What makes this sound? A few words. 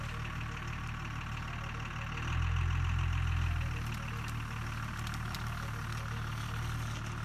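truck engine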